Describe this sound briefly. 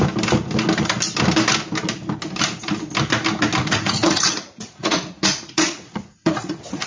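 Toy Miele washing machine on its rinse: the small motor hums with a rapid clatter as the drum turns the socks through the water.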